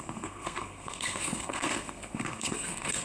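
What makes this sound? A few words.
plastic packaging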